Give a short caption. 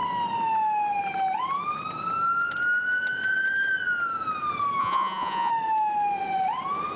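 Siren on a firefighter's own vehicle sounding a steady wail.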